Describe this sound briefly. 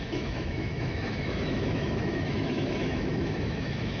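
Freight train of coal cars rolling steadily past at close range, with the dense noise of steel wheels on rail. A thin, steady wheel squeal rides over it.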